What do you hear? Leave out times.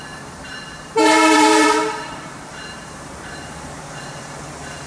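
Long Island Rail Road diesel train sounding its horn in the grade-crossing pattern (long, long, short, long) as it rolls along the platform.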